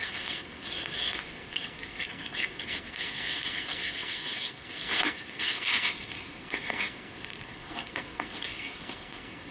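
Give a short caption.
Kitchen towel rubbed over small wooden furniture pieces to work in clear wax, a steady scratchy rubbing in small circular strokes. A few sharp knocks come in between.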